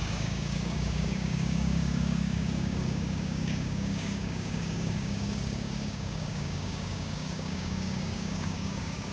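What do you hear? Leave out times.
Road traffic passing on a wet street.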